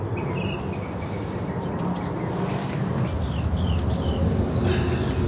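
Outdoor ambience: faint birds chirping now and then over a low, steady rumble.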